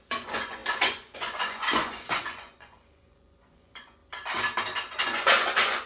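Pots, pans and other clutter clattering and clanking as a cupboard is rummaged through to pull out a wok, in two bouts, the second starting about four seconds in.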